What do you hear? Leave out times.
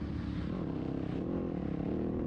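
Yamaha YZ250F dirt bike's single-cylinder four-stroke engine heard from on board while racing off-road. The engine note climbs and drops again and again as the rider works the throttle through the course.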